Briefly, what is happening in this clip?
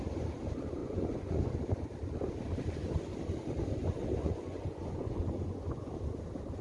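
Gusty gale-force wind buffeting the microphone in an uneven rumble, over the wash of surf breaking on a sandy beach.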